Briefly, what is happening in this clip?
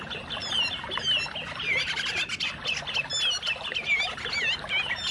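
Bird-trapping lure recording (audio pikat) made to draw in grey-cheeked bulbuls (cucak jenggot): many small birds chattering, with dense fast chirps and trills that go on without a break, over running water.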